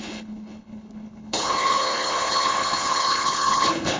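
Electric hydraulic pump of an ATV snow plow running for about two and a half seconds, a steady high whine that switches on abruptly and cuts off just as suddenly, working the plow's hydraulics. A brief noise comes just before it, at the very start.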